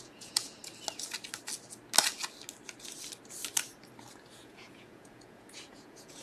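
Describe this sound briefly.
Glossy chrome trading cards being handled and flipped through by hand: scattered clicks and short rustles of card sliding against card, with a couple of soft knocks against the table.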